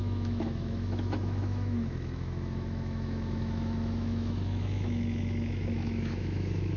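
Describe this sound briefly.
Hitachi EX75UR excavator's diesel engine running under working load, its note dropping and rising as the hydraulics swing and work the clamshell grab bucket. A few sharp knocks sound as the grab handles the soil.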